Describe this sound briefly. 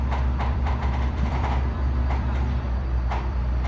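Komatsu PC400 excavator's diesel engine running steadily, with irregular sharp metallic clicks and clanks over it.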